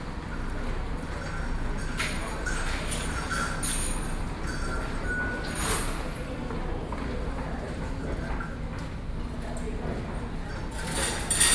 Linkou Chang Gung Memorial Hospital, Guishan Dist. - in the Hospital
in the Hospital
Sony PCM D50+ Soundman OKM II